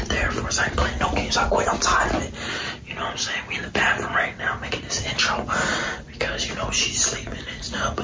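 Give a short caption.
A man whispering continuously, low and breathy.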